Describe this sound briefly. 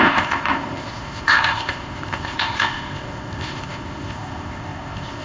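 Parts of an electric wet sander knocking and clicking against each other and the bench as they are handled and fitted by hand.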